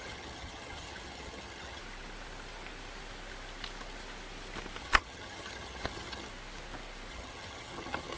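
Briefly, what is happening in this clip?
Paper pamphlets and a booklet handled on a wooden counter and their pages leafed through.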